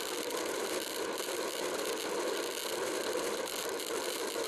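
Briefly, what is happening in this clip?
Steady rush of wind and road noise on a camera mounted to a road bike riding at about 25–28 mph, with a constant fine rattle and ticking from road vibration.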